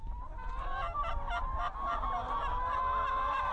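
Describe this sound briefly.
A large flock of red laying hens calling all at once: a continuous chorus of many overlapping, drawn-out squawks and clucks.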